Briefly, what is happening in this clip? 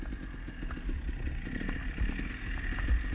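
Dirt bike engine running steadily while ridden, with low wind rumble on the microphone and a few sharp knocks.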